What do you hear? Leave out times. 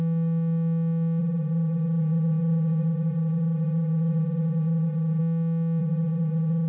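Phone speaker-cleaning tone: a loud, steady low tone with a slightly buzzy edge, held without any change. It is played through a phone's speaker to vibrate it and shake out dust and water.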